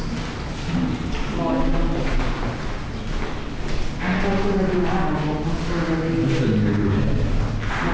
Euphrasian Basilica Complex, Poreč, Croatia - spacious rooms
with wooden floors ... quick intervention of opening up a small window, to release outside in